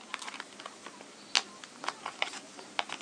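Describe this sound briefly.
Folded paper balloon crinkling as fingers press and pinch its sides to square it into a cube.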